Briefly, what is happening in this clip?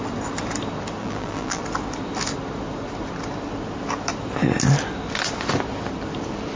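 Scattered faint clicks and ticks of steel tweezers touching the aluminium iPad 2 housing and the small power-button bracket.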